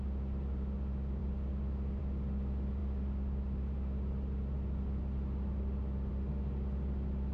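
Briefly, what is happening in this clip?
Cessna light aircraft's piston engine and propeller running at steady power, a constant drone heard from inside the cabin.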